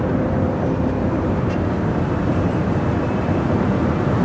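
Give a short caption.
Car driving on a road: steady road and tyre noise.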